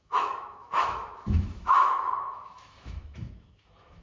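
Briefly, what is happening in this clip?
A man working through kettlebell swing-into-Cossack-squat reps: short, sharp breaths come in clusters of three, each cluster with a low thud.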